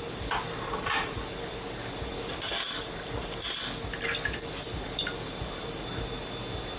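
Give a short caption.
Tongs clinking against an Instant Pot's stainless steel inner pot while beef ribs are lifted out of the cooking liquid, with wet splashing and dripping.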